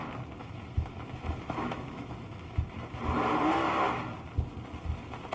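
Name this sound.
race car engine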